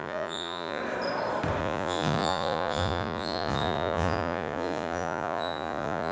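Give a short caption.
Basketball game in a gymnasium: a ball dribbled on the hardwood floor, sneakers squeaking in short high chirps, and voices of players and spectators calling out, echoing in the large hall.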